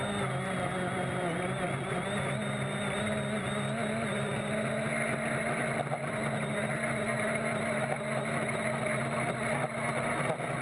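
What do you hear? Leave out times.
Electric Miss Geico RC racing catamaran running at speed: a steady motor and propeller drone with several low humming tones over a wash of rushing water.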